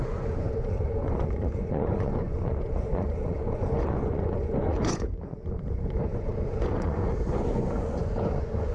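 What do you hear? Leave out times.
Wind rushing over the microphone of a moving bicycle, with a steady hum underneath.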